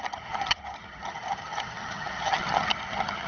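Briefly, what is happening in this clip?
Skis scraping over firm, chopped piste snow on a downhill run.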